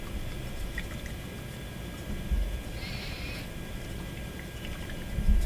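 A small glass bottle of shimmer fountain pen ink being gently shaken by hand, faintly: a few light ticks about half a second in and a short liquid swish about two and a half seconds in. The shaking mixes the settled shimmer particles back into the ink.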